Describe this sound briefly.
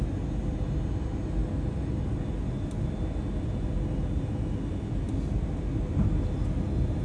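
Steady low rumble of a passenger airplane's engines and airflow heard inside the cabin on the approach to land.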